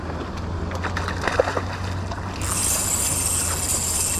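Wind noise on the microphone, a steady low rumble with a few faint clicks, and a steady high hiss that comes in suddenly just past halfway.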